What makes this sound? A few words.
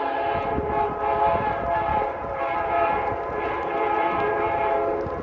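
train horn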